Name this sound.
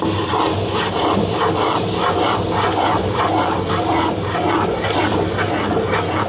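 stirring spoon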